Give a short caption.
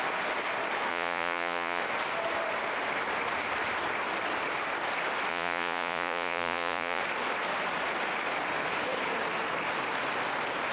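Audience applauding steadily at the close of a concert.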